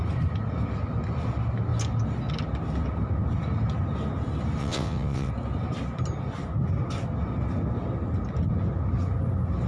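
Steady low hum of a running engine or machine, with scattered light metallic clicks as a timing chain and its sprockets are handled by hand.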